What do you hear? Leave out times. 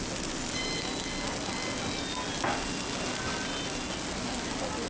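Steady sizzle of batter and fillings cooking on a hot bungeoppang (fish-shaped bread) iron.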